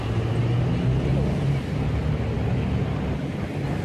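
Road traffic: car engines running at low revs, a steady low drone with slight shifts in pitch as vehicles move through a junction.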